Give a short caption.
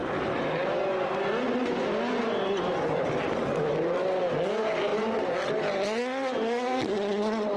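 Ford Fiesta WRC rally car's turbocharged 1.6-litre four-cylinder engine at full throttle in several passes, its note climbing and dropping again and again with gear changes.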